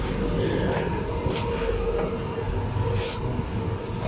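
Steady mechanical hum and rumble with a held mid-pitched tone, broken by a few brief rustles or knocks.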